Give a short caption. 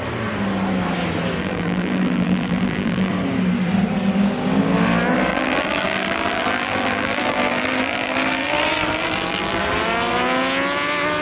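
Several racing motorcycles running at high revs as they pass, their engine notes overlapping and repeatedly rising and falling in pitch.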